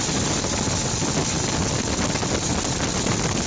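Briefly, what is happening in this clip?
Gas turbine of a Rover Jet 1 recreation running under load as the car drives at speed, a steady rushing whine with a strong high hiss and a faint tone that rises slowly. Wind rushes past the open cockpit.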